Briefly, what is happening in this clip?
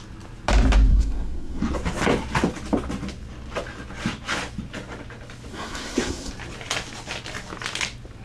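Handling of hard plastic CGC comic slabs.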